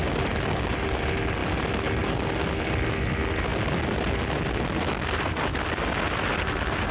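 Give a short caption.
Yamaha R15 V3's single-cylinder engine running hard in sixth gear at high speed, heard through loud, steady wind buffeting on the microphone.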